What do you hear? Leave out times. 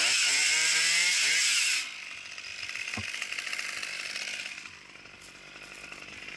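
Husqvarna T540 XP top-handle two-stroke chainsaw running at full throttle through a ponderosa pine trunk.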